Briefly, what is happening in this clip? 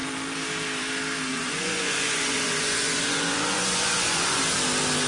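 Multi-engine modified pulling tractor launching and running at full throttle through a pull.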